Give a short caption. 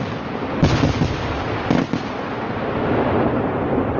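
Bruscella Fireworks aerial shells bursting in quick succession over a display.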